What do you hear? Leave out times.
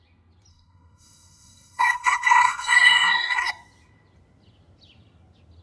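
A broiler-variety rooster crowing.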